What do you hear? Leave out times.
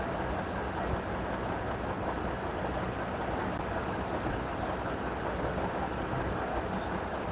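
Steady, even rumble of vehicle engines, unchanging with no distinct events.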